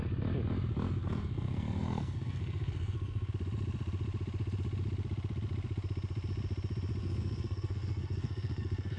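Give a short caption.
Dirt bike engine running while the bike is ridden offroad.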